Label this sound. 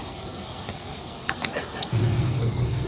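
blower fan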